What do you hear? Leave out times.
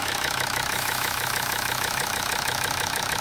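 Mercedes OM612 2.7 CDI five-cylinder diesel engine idling steadily.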